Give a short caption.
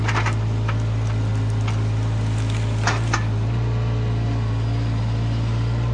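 Caterpillar 305 mini excavator's diesel engine running steadily, heard from the operator's seat, its hum shifting slightly a few times as the hydraulics work the arm. Intermittent knocks and crackles come as the rake drags and crushes brush and sticks across the ground.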